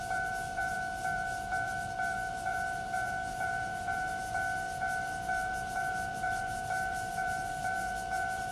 Next to the tracks, Cicada cry, Traffic sound, The train runs through
Zoom H2n MS+XY